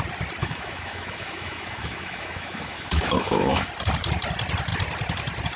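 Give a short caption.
Computer keyboard keys being pressed.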